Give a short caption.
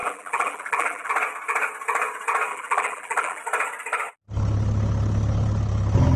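Recorded vehicle engine sounds dubbed over toy vehicles.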